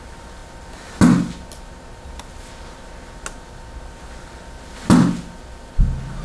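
Golf iron striking a ball off a hitting mat twice, about four seconds apart, each a sharp crack. Near the end there is a duller thud that fades out.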